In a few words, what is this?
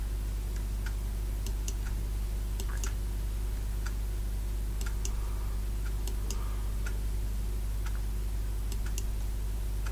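computer mouse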